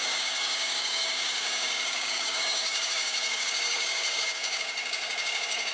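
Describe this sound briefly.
Turning tool cutting a spinning hybrid orb of burl wood and cast Alumilite resin on a wood lathe: a steady scraping hiss of the cut over the lathe's running.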